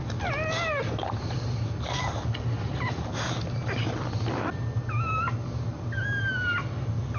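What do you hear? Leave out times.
A boxer dog in labour whining while she pushes out a puppy: a run of short, rising-and-falling whines.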